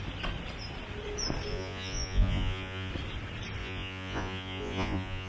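Small birds giving short, high chirps again and again over a steady background hiss, with a soft low thump near the middle.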